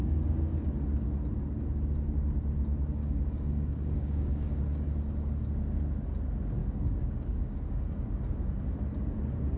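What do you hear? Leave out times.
Steady low rumble of road and engine noise inside a moving car's cabin at highway speed.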